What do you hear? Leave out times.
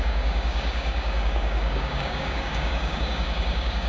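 A pair of Direct Rail Services Class 57 diesel locomotives pulling away, their two-stroke EMD engines working hard.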